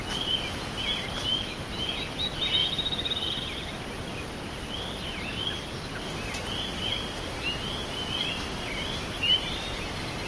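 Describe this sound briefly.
A steady outdoor chorus of short, high peeping calls, many overlapping.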